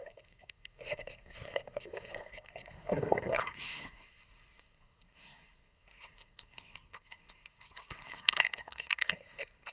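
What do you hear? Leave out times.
Underwater sound of a diver at work.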